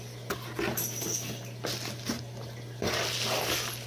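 Packaging being handled in a cardboard box: a few light clicks and taps, then plastic bubble wrap rustling as it is lifted out, from about three seconds in. A low steady hum runs underneath.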